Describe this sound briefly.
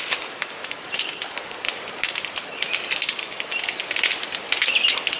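Rustling and crinkling of dry plant material being handled, mixed with many scattered sharp clicks and crackles from a small wood fire.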